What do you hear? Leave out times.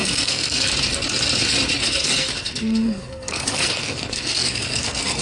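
Metal shopping cart being pushed across a concrete floor, its wheels and frame giving a steady rapid rattle.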